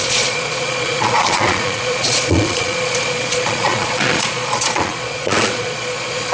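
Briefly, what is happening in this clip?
Small cardboard boxes being handled and set down on the sloped chutes of an automated dispenser's loading station.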